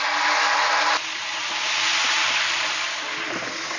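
Ginger-garlic paste sizzling loudly in hot oil in a large aluminium pot, starting suddenly as it goes in. A metal ladle stirs it, with a few light clicks of the ladle against the pot near the end.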